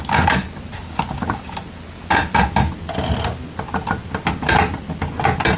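Light clicks and taps of the model's aluminium-and-brass ladder being handled and seated back into place on the metal fire engine, coming in a few small clusters with a brief scrape in the middle.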